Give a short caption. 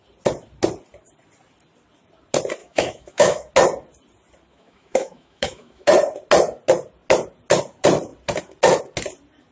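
Chapati dough being kneaded by hand in a steel bowl.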